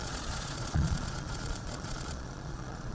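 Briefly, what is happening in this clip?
A car door slammed shut.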